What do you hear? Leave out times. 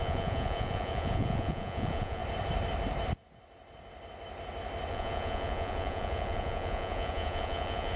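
Class 66 diesel-electric locomotive's two-stroke V12 diesel engine idling at a standstill: a steady low rumble with steady whining tones on top.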